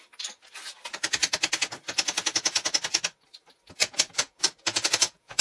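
A hammer tapping on the plastic panels and connectors of a DIY cube shoe rack to seat the joints. A fast run of taps lasts about two seconds, then a few slower, separate blows follow near the end.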